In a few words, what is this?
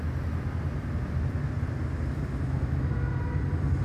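background rumble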